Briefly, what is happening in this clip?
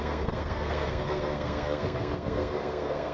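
A Navy LCAC (landing craft, air cushion) hovercraft running close by: its gas turbines, lift fans and ducted propellers make a loud, steady roar with a faint hum of steady tones.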